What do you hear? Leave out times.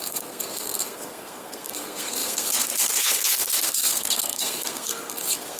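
Steps crunching on loose pebbles and gravel, irregular crackling in two spells.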